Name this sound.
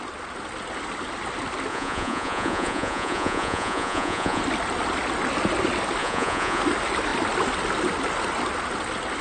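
water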